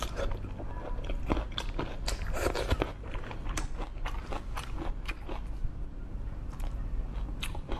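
A person chewing marinated prawn: wet, irregular crunching and clicking mouth sounds, thickest about two and a half seconds in, over a low steady hum.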